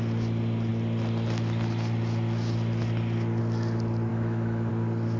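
Steady electrical mains hum: a low drone with several steady overtones above it, unchanging throughout, with a faint click or two from handling.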